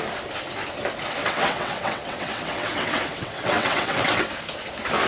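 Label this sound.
banana stem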